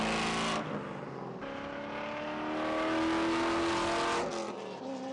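C5 Corvette's 5.7-litre V8 with long-tube headers, a catless 3-inch X-pipe and an SLP LoudMouth (essentially a muffler delete), really loud under acceleration at highway speed, its pitch rising steadily through a gear. The run comes in a few short cuts, heard from a car driving alongside.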